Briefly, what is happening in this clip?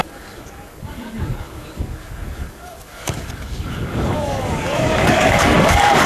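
Players and spectators shouting and cheering as a try is scored.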